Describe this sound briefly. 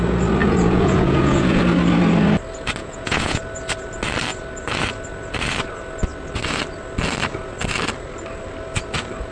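Electric arc welding of steel.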